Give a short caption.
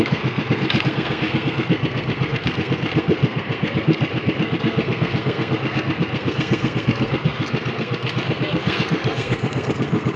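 Outrigger boat's engine running steadily with a fast, even putter.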